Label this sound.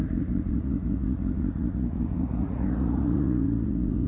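motorcycle engine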